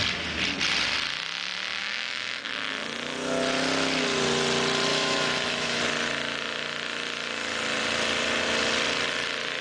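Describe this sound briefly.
Old pickup truck engine running under load and revving as the truck ploughs through deep mud, its pitch rising and falling.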